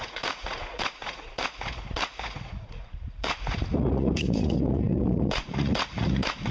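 Handgun shots on a pistol course of fire. A string of single shots comes about half a second apart. After a gap of about two seconds filled with low rumbling noise, the shots come faster, about three a second.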